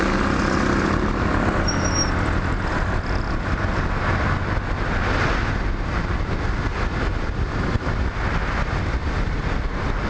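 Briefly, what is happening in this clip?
Riding noise from a motorcycle: steady wind rumble on the microphone over the motorcycle's running engine.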